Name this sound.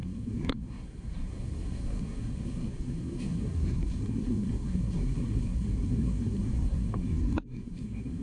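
birds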